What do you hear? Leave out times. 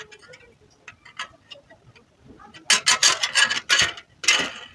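Clicks and rattles of a cut-open aluminium beer can and a thin metal wire being handled and fitted together.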